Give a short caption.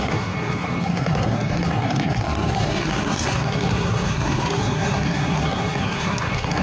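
Suzuki Max 100's two-stroke single-cylinder engine running steadily as the motorcycle is ridden over rough dirt ground.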